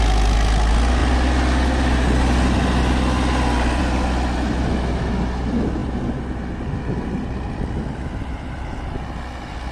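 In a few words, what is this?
tractor engine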